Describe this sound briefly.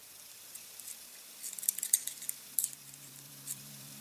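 Small, sharp metallic clicks and ticks, scattered and irregular: steel bearing balls being pushed with a thin metal pick into the grooves of a ball screw nut.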